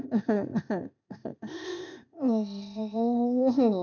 Speech > Solo speech
This is Dr Yemisi Ekor imitating an older child crying. Recorded in a room with minimal background sound on my iPhone 12, no processing. We use this sound to enhance realism of healthcare simulations. First used University of Ghana Medical Centre MTSC for SimPACT May 2025.